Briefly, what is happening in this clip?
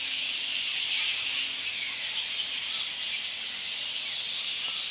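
A large colony of bats roosting in trees, giving a dense, continuous high-pitched chatter of many overlapping squeaks and screeches.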